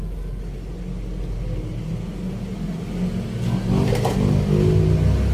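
Pan of squid adobo simmering on the stove with a low steady rumble. About four seconds in, the glass lid is lifted off with a brief noise and the sound grows louder.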